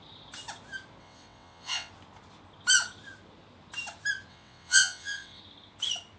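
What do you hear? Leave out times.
A yellow rubber squeaky toy squeezed over and over to mimic a woodpecker call: about twenty short squeaks, each dropping in pitch, coming singly or in quick pairs at uneven intervals.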